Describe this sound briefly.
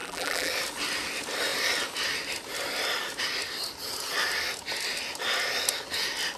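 A cyclist breathing hard and rhythmically while pedalling, heavy panting from the effort of climbing a steep hill on the bike.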